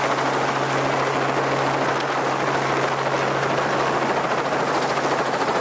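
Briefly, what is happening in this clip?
Robinson R44 helicopter in a low hover just above the ground, its main rotor and six-cylinder piston engine running steadily.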